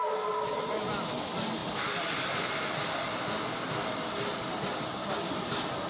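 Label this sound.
steam locomotive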